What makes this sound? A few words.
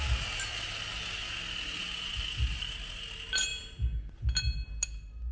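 angle grinder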